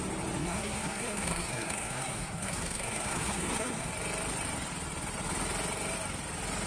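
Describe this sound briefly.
A Yamaha Soul GT 125 scooter's single-cylinder four-stroke engine running steadily on the stand. The engine has just been rebuilt with freshly lapped valves, and it runs fairly smoothly.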